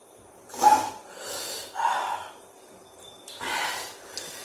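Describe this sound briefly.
People eating spicy Korean ramen noodles with chopsticks: a string of about eight short, breathy mouth and nose sounds, coughs and sniffs between mouthfuls.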